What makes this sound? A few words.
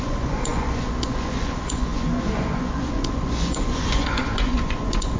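computer mouse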